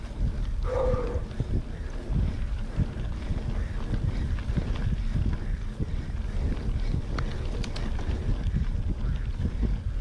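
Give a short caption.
Wind buffeting the microphone of a camera on a mountain bike riding fast over a sandy dirt road, over the rumble and rattle of the tyres and bike on the rough ground.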